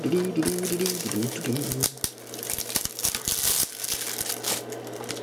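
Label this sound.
plastic wrap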